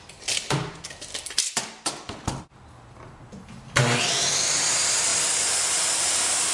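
Wooden board knocked and slid into place on a Ryobi miter saw, then the saw's motor starts about four seconds in with a rising whine and runs steadily at full speed. Near the end the blade is lowered into a 1x2 board to cut it.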